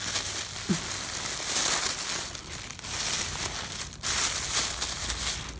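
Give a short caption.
Thin plastic bag crinkling and rustling as a cat shifts inside it, in several bursts.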